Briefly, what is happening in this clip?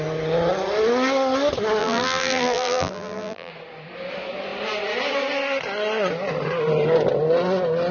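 Rally cars' turbocharged engines revving hard, the pitch climbing and dropping again and again with throttle and gear changes.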